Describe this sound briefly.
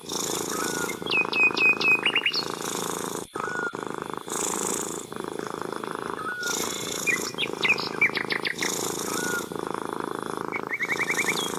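A cat purring steadily.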